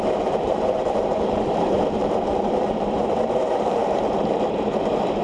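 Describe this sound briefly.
Unpowered speed trike rolling fast downhill on asphalt: a steady rush of wheel roar and wind noise.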